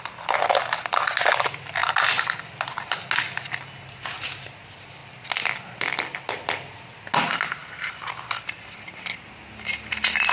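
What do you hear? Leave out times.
Hands handling and opening small plastic candy containers and wrappers: irregular clicks and snaps of plastic, with short bursts of crinkling and rattling of small hard candies.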